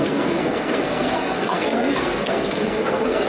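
Indistinct voices and general background bustle of people, steady throughout, with a few light clicks and knocks.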